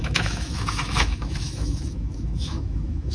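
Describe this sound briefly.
Origami paper being folded and creased by hand on a tabletop: faint intermittent rustling and crinkling as the sheet is lifted and laid over, with fingers sliding along the folds and a few sharp clicks as creases are pressed down.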